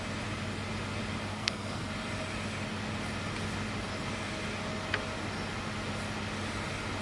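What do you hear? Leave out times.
A steady low mechanical hum over constant background noise, with a couple of faint ticks.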